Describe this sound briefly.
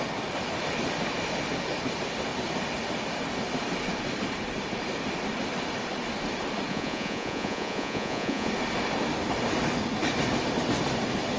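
Passenger train running up a steep grade, heard from an open coach door: wheels rumbling and clattering on the rails, loud and echoing inside tunnels.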